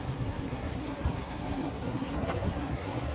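Wind buffeting an outdoor phone microphone: a steady low rumble with faint, indistinct background sounds.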